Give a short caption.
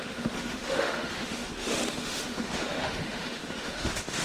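Mountain bike rolling along a dirt singletrack, heard from a GoPro: steady tyre and trail rumble with scattered clicks and rattles.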